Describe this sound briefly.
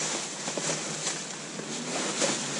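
Plastic rubbish bags and crushed plastic bottles rustling and crinkling as gloved hands rummage through dumpster rubbish.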